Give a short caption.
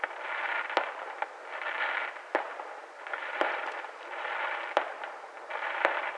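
Aerial fireworks going off.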